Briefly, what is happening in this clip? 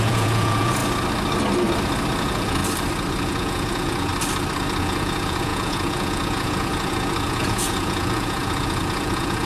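Heavy diesel machinery running steadily, a truck and excavator engine hum.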